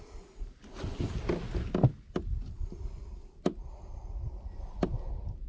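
Handling noise and a few sharp knocks on a plastic kayak as the fish is held and repositioned, over a low wind rumble on the microphone.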